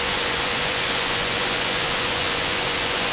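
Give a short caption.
A steady, very high-pitched pure sine-wave test tone at 11881 Hz, held unbroken at one pitch and level.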